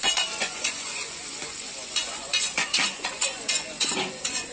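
Metal spatula scraping and striking a large flat iron griddle as chopped onions and tomatoes are stirred and tossed, in sharp irregular taps and scrapes over a steady sizzle.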